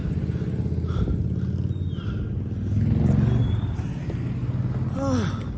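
A motor vehicle's engine running close by: a steady low rumble that swells about two and a half seconds in. A short sound falling in pitch comes near the end.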